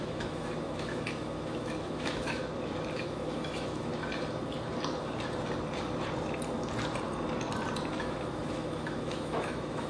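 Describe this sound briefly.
Close-miked mouth sounds of a person chewing and biting fried dried fish (tuyo), with small scattered clicks over a steady low hum.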